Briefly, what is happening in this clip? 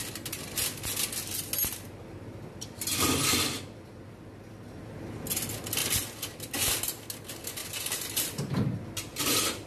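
Metal spoons and forks clinking and clattering against one another as they are washed, in many quick, irregular strikes.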